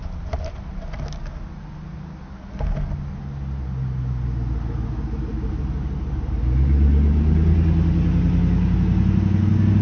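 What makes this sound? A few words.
vehicle engine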